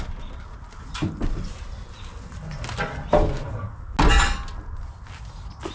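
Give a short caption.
Scattered knocks and clunks at an RV's open entry door as things are handled there, about seven in all.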